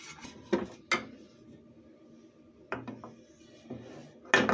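Kitchen utensils clicking and knocking against a frying pan while batter is poured into it, a few separate knocks with a louder clatter near the end.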